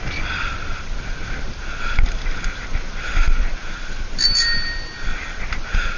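Bicycle bell rung with a quick double ding about four seconds in, its ring fading within a second, over steady wind and tyre noise of a bike rolling on pavement. A sharp knock, the loudest sound, comes about two seconds in, with a smaller one about a second later.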